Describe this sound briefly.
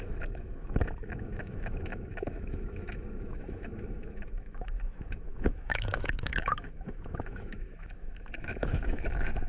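Underwater sound picked up by a camera in its housing: muffled water movement and gurgling, with many scattered sharp clicks.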